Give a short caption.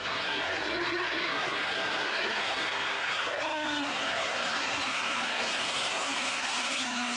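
Racing sidecar outfit's engine running at high revs.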